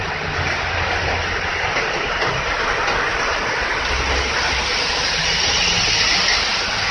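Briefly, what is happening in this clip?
Steady rain hissing on the platform and track, with a diesel railcar's engine humming low and fading as the train pulls away.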